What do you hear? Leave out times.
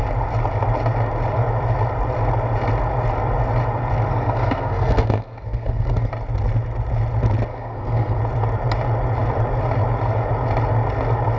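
Wind and road rumble picked up by a handlebar-mounted camera on a moving bicycle: a loud, steady noise with a low hum, broken by a few short knocks and brief dips.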